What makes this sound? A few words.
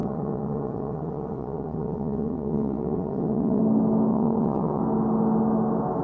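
gong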